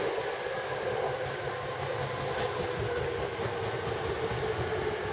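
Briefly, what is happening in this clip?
JR Yamanote Line electric commuter train moving off along curved track, with steady wheel-on-rail noise.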